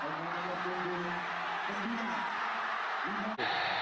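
Steady stadium crowd noise from a football broadcast, with faint voices under it. An abrupt cut near the end switches to a different, brighter crowd sound.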